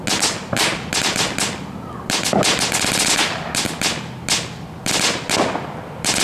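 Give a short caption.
Small ground firework burning on and on, giving off sharp crackling pops in irregular clusters of several at a time.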